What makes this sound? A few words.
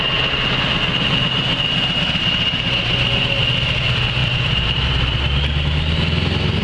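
truck engine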